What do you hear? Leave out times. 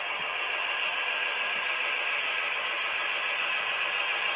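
HO-scale model train of two Norfolk and Western GP30 diesel locomotives running around the layout: a steady, even running noise that does not change in level.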